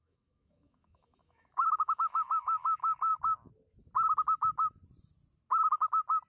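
Zebra dove (perkutut) calling in three quick runs of short, clipped cooing notes. The first run has about ten notes, and two shorter runs of five or six follow.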